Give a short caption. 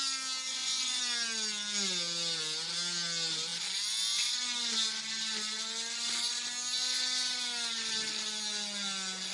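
Oscillating cast saw running and cutting through an arm cast: a steady motor whine whose pitch wavers and sags as the blade is pressed into the cast, over a high hiss from the cutting.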